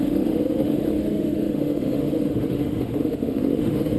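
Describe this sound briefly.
Enduro dirt bike engine running and revving on rough ground, heard from a camera mounted on the bike, its note rising and falling with the throttle over a constant rattle of the chassis.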